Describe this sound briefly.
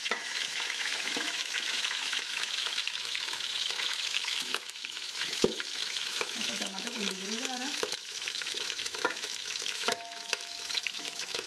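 Pieces of beef shank frying in an aluminium pot with a steady sizzle, stirred with a wooden spoon that scrapes and knocks against the metal in short clicks.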